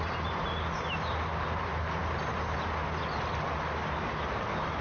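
Steady rain falling through tree foliage, over a low steady rumble, with a few short bird chirps about a second in and again midway.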